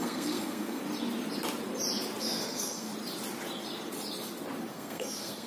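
Small birds chirping repeatedly, short high calls one after another, with a couple of light knocks about one and a half and five and a half seconds in.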